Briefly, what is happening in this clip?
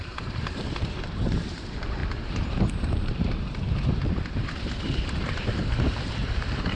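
Mountain bike descending a rough dirt trail at speed: wind rushing over the microphone, a steady noise from the tyres on the ground, and frequent sharp knocks and rattles from the bike over roots and rocks.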